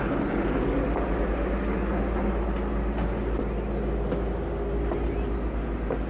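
Footsteps climbing concrete outdoor stairs, a light tap about every second, over a steady low rumble.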